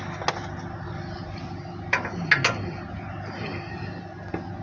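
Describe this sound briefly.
Hand tools clicking and clinking on metal as bolts on a Suzuki Carry's lower suspension arm are worked, in irregular sharp clicks over a steady low hum.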